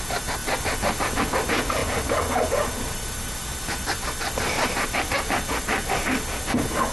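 Chef's knife slicing small eggplants into rounds on a wooden cutting board: a faint run of quick cuts, the blade tapping the board several times a second, with one sharper knock near the end.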